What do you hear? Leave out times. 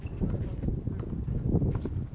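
Basketball bouncing and sneakers stepping on an outdoor asphalt court: a run of irregular knocks, with players' voices faintly under it.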